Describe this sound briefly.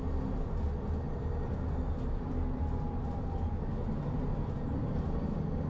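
Inside a moving city bus: steady low engine and road rumble.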